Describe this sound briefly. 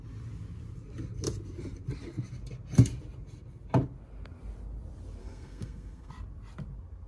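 Handling noise: rustling, with scattered sharp knocks and clicks of objects being moved.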